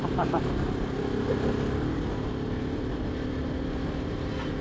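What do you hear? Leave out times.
Motorcycle engine running steadily at cruising speed, with road and wind noise, heard from the rider's seat.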